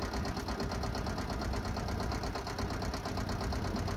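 Motorboat engine running steadily with a rapid, even beat, heard from on board the wooden boat.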